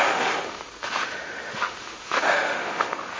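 A hiker's footsteps on a dirt trail: irregular scuffs and crunches, the loudest just after the start, with puffs of breath.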